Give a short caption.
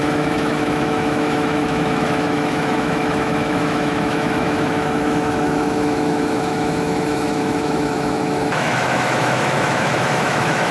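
Engine-driven threshing machine running steadily while threshing Job's tears, a loud constant machine noise with a steady hum.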